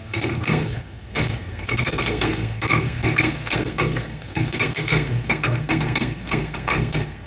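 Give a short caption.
Popcorn kernels popping inside a closed aluminium pressure cooker: a dense run of irregular pops and ticks against the metal, with a few brief lulls.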